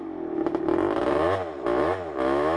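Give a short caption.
Dirt bike engines running at low revs on a rocky trail climb.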